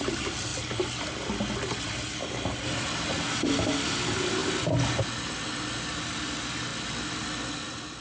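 Kitchen faucet running steadily into a glass bowl of raw chicken drumsticks in a stainless steel sink, water splashing over the meat. A few light knocks sound in the middle, the loudest about four and a half seconds in, and the water stops just before the end.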